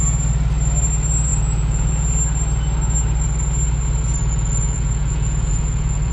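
Fire engine's diesel engine running as the truck rolls slowly past, a steady low rumble. A thin, steady high-pitched whine sits over it.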